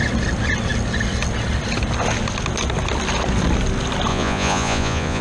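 Water lapping around a fishing kayak with a steady low rumble of wind on the microphone. A cluster of short clicks and splashes comes from about halfway through as a hooked fish is brought up to the boat.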